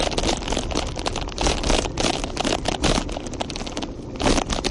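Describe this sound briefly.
Vehicle driving over a rough dirt track: steady running and road noise with frequent knocks and rattles from the bumps.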